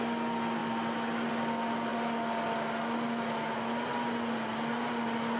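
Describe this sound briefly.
Volvo FH16 750 log truck's engine running at raised revs to drive its hydraulic loading crane, a steady hum whose pitch dips and wavers as the crane takes load.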